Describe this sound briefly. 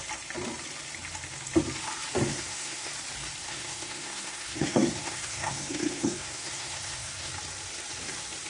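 Fish fillets sizzling as they fry in olive oil in a hot frying pan, the sizzle starting as the first fillet goes in and holding steady.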